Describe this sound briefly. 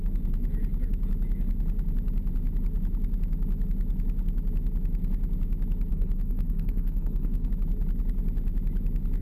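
Engine of a stopped off-road vehicle idling steadily: an even, low-pitched hum with no revving.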